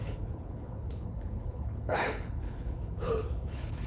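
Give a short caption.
A man breathing hard with exertion.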